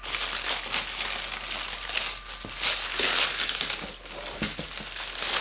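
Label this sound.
plastic film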